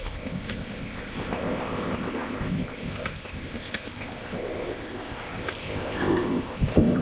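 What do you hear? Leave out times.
Mountain bike riding down a dirt singletrack: tyres rolling over packed dirt and dry leaves, with the bike rattling and rumbling over the bumps.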